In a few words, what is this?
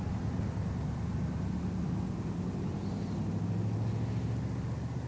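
vehicle engine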